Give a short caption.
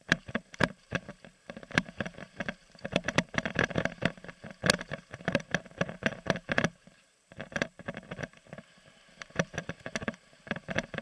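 Mountain bike clattering down a rough dirt trail: dense, irregular knocks and rattles from the bike over bumps and gravel.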